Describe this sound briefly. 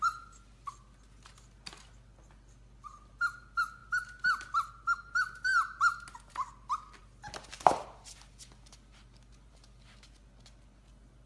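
Golden retriever puppy whining in strings of short, high-pitched cries.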